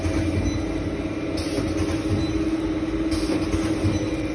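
Ribbon blender and screw conveyor running, mixing and feeding masala powder: a steady machine noise with a constant mid-pitched motor hum and low rumble.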